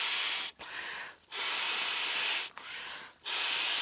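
A person blowing by mouth into the valve of an inflatable backpacking sleeping pad. Three long, loud breaths of air rush into the valve, each about a second long, with a quieter, shorter breath drawn between them.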